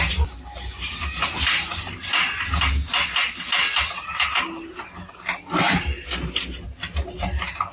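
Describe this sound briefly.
Mice scrabbling and climbing in a glass-and-wire-mesh trap box: irregular scratching, rustling and light clicks of claws on mesh and glass.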